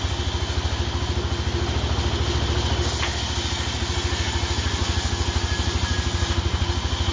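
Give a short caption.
Sawmill engine running steadily, driving a belt-driven circular saw, with a fast, even low rumble.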